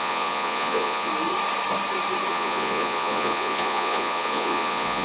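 A steady whirring hiss with a constant hum, like a running appliance, under faint, short, wavering whines and grunts from Staffordshire Bull Terrier puppies at play.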